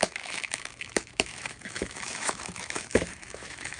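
Plastic shrink wrap on a cardboard knife box crinkling and crackling in irregular sharp snaps as a hand handles and picks at it to open it.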